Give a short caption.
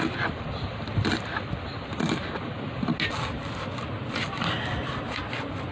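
Kitchen knife chopping banana-flower florets on a cutting board.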